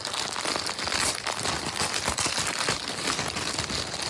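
Packaging being opened around a plush toy: irregular rustling and crinkling, with one louder tear about a second in.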